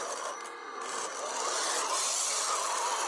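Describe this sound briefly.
Scale RC crawler trucks' electric motors and geared drivetrains whirring and grinding as the trucks churn through mud and water, with a thin steady high whine for most of the first two-thirds.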